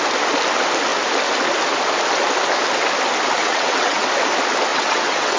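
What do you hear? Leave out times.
Shallow rocky stream running over stones, a steady rush of water through small riffles.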